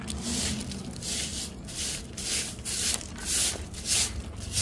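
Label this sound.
broom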